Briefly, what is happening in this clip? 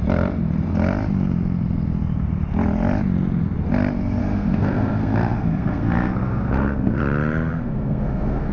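Motorcycle engine running under way, revving up and easing off, its pitch climbing and dropping back several times through the half-minute.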